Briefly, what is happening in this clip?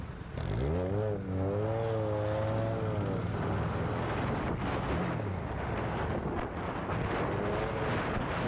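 A vehicle's engine running at road speed under heavy wind buffeting on the microphone.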